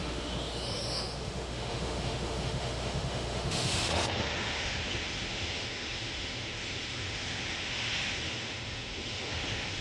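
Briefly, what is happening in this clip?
Space Shuttle main engine ignition heard close at the launch pad.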